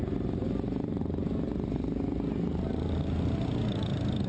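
Several motorcycle engines running close by as the bikes ride slowly past, a loud, steady low rumble, with engine pitch rising and falling near the end.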